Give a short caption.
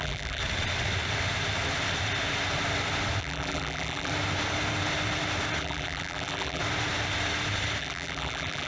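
Sport motorcycle cruising at steady highway speed: a continuous engine drone under heavy wind rush, with the engine tone drifting slightly as the speed changes.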